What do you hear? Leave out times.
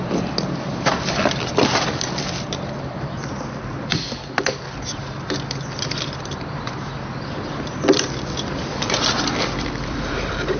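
Metal hand tools clinking and clicking as a wrench works at a tight bolt on a scooter's variator cover.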